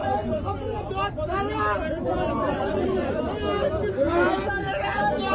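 Several men talking and shouting at once, a continuous overlapping babble of voices.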